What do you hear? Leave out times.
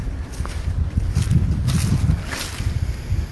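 Footsteps through a muddy yard and dry dead grass.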